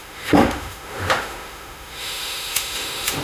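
A one-pound propane bottle with a camp stove on top is set down on a workbench with a sharp knock about half a second in, then a lighter knock. A faint steady hiss starts about halfway, and two light clicks come near the end.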